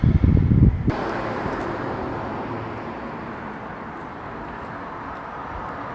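Outdoor street ambience: low, irregular rumbling for about the first second, then a steady hiss that fades slowly.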